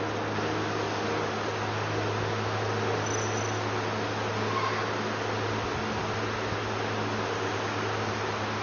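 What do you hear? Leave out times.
Steady room noise: an even hiss over a constant low hum, like a fan or air-conditioning unit running.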